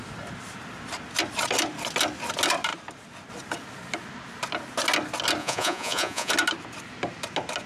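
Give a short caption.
Hand ratchet clicking in quick runs of strokes as bolts on a newly installed power steering gear box are run down.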